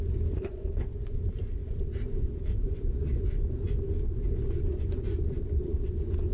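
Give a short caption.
Bicycle rolling on asphalt, heard through a camera mounted low on the bike: a steady rumble of the tyres and road vibration, with scattered small rattling clicks from bumps in the surface.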